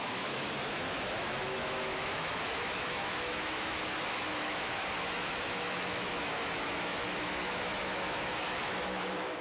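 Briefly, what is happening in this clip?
Three-engine modified pulling tractor running at full throttle under load as it drags the weight sled down the track.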